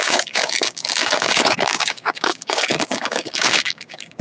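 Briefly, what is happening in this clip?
2016 Topps Finest card pack wrappers being ripped open by hand, crinkling and tearing in irregular bursts.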